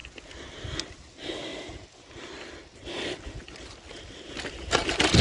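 A cyclist's heavy, regular breathing while pedalling, with soft puffs about every second and a half. Near the end comes a louder, brief burst of rumble and rustle.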